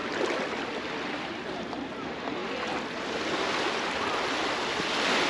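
Sea waves breaking and washing on the shore, a swell building and peaking near the end.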